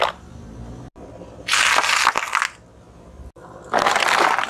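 A car tyre rolling slowly over small packaging and crushing it in three separate crackling crunches. The first, just after the start, is brief. The second, near the middle, lasts about a second. The third comes about three and a half seconds in, as the tyre flattens a row of small cardboard boxes.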